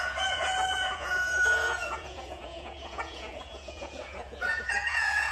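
Roosters crowing: one long crow in about the first two seconds, and another crow starting near the end.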